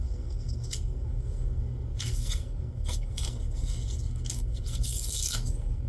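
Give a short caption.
Paper being torn and handled by hand: a string of short, irregular rustles and tears.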